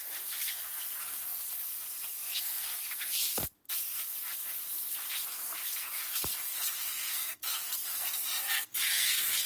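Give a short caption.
Compressed-air blow gun hissing in long blasts, blowing dust out of an old amplifier's circuit board and heat sink.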